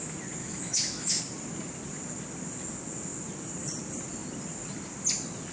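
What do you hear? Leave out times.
Sharp, high-pitched animal chirps in rainforest canopy.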